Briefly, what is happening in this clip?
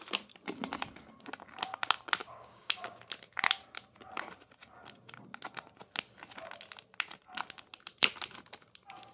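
Foil-lined plastic snack packet crinkling and tearing as it is opened by hand.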